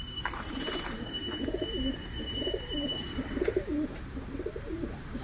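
Mardin play pigeons cooing, a low wavering coo repeated many times over several seconds.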